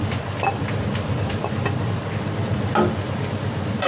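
A spoon knocking against a metal cooking pot: a few light clicks, then a loud clank with a short ring about four seconds in as the spoon goes in to stir. A steady low hum runs underneath.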